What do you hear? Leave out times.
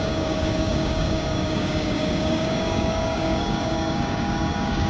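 Quadcopter's electric motors and propellers whining steadily as it hovers, holding position on its own in GPS Loiter mode.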